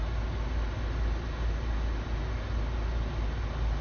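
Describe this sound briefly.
Isuzu truck's engine idling steadily, heard inside the cab, with the newly replaced blower fan running and pushing air out of the dash vents: the blower test after the repair.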